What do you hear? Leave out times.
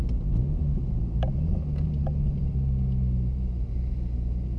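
Exhaust note of a 2006 Honda Civic Si's 2.0-litre four-cylinder with the muffler deleted, heard inside the cabin in normal low-speed driving.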